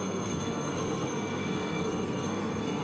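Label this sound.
helicopter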